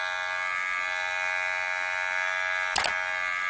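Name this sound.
electric buzz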